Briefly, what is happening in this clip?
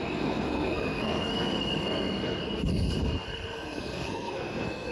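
A New York City subway train pulling into an underground station.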